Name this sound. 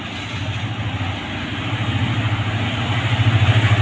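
train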